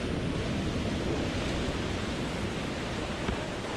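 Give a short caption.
Rushing whitewater: a steady, loud noise with a heavy low rumble and no distinct events.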